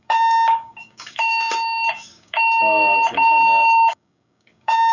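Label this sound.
two-way radio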